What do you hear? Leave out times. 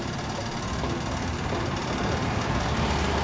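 Street-market background noise with traffic.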